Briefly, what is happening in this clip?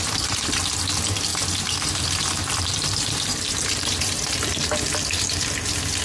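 Batter-coated chicken pieces deep-frying in hot oil in a steel pan: a steady sizzle full of small crackles.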